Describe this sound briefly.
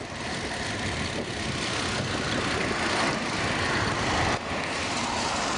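Road traffic on a wet road: tyres hissing as cars pass, mixed with wind noise on the microphone.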